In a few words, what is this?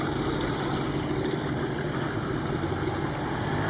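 vehicle engine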